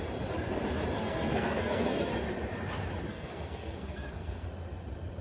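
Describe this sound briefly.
Loaded covered hopper cars of a freight grain train roll past, with steady rumble and wheel clickety-clack.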